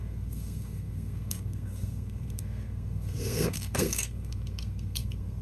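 Small plastic LEGO minifigure pieces clicking and tapping as they are handled and pressed together: a few sharp clicks spread out, with a brief rustle of handling about three seconds in. A low steady hum underneath.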